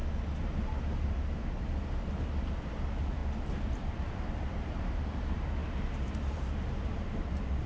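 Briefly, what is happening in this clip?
Inside the cab of a Scania S500 truck cruising on the highway: a steady low engine drone mixed with an even rush of road and tyre noise.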